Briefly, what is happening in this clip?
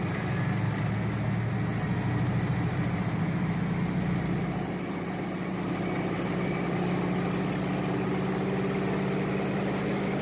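Piston engine and propeller of a vintage tandem-seat trainer aircraft, heard from inside the cockpit.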